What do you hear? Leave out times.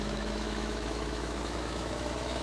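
Road traffic passing: a heavy vehicle's engine rumbles and grows louder.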